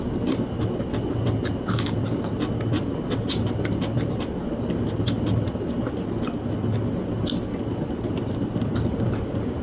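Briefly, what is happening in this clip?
Close-miked eating of grilled chicken and kabsa rice: moist chewing with scattered sharp mouth clicks and smacks, and hands picking and tearing at the chicken.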